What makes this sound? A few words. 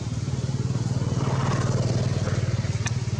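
vehicle engine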